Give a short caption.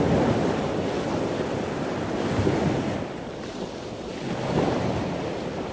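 Ocean surf.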